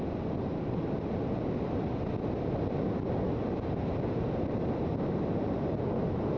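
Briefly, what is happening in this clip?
Suzuki GSX650F motorcycle under way.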